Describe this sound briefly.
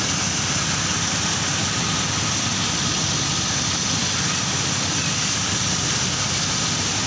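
Engine-driven corn milling machine running steadily at constant speed, with a faint steady whine above its noise.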